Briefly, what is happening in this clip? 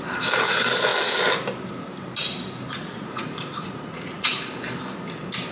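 Close-up eating sounds of mussels in butter sauce.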